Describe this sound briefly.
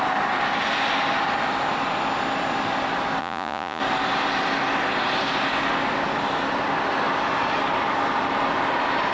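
Steady jet whine and roar of a Boeing 767-300ER airliner during pushback by a tug, with a few faint steady tones over the noise.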